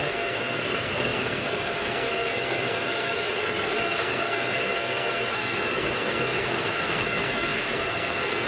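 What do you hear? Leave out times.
Electric motor and hydraulic pump of a cocoa butter press running, a steady whine over a hiss with no change in pitch or level.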